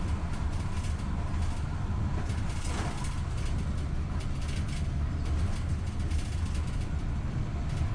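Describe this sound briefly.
Stadtbahn light-rail train running on the track, heard from the driver's cab.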